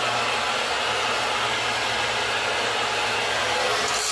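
Handheld hair dryer running steadily, a rush of air with a low motor hum, blowing down a section of hair as it is brushed smooth.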